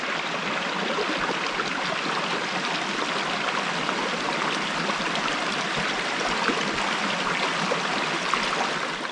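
River water flowing: a steady, even rushing that fades out near the end.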